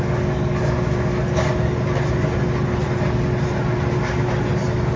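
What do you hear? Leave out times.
Steady low street drone with a constant hum, like idling traffic or machinery, holding the same level throughout.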